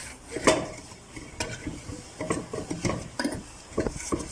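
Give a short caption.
Oil being rubbed around the inside of an aluminium ring cake mould, with irregular scraping and light knocks of the metal pan as it is handled.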